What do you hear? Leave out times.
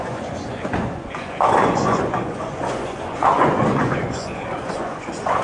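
Indistinct talk among people in a bowling alley, mixed with occasional thuds of bowling balls and pins.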